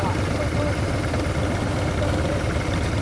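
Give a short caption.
Motorcycles idling at a standstill, the BMW R1200RT's boxer twin among them: a steady low hum throughout.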